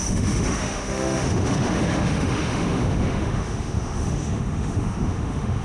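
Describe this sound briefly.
Align T-Rex 600 radio-controlled helicopter flying overhead: a steady high whine that wavers in pitch.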